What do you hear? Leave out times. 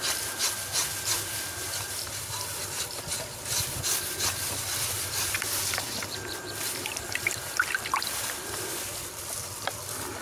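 Small knife cutting and scraping an aloe vera leaf by hand.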